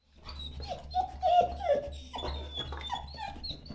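A dog whining and whimpering: a string of short, falling whines over a low steady hum.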